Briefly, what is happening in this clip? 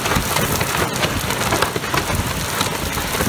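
Extremely heavy rain pouring down in a summer thunderstorm: a dense, steady hiss made of countless drops striking surfaces.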